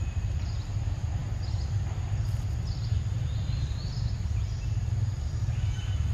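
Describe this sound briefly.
A steady low rumble throughout, with short high chirps of birds scattered through it.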